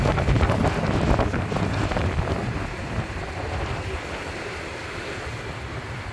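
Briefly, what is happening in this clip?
Wind buffeting the microphone over the running engine and road noise of a motorcycle-taxi scooter, heard from the pillion seat while riding.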